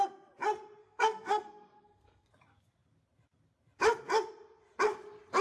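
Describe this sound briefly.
Tan dog barking loudly in runs of quick barks.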